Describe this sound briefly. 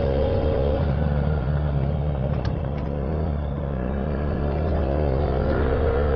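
Honda Ruckus scooter engine running at low trail speed on a gravel two-track.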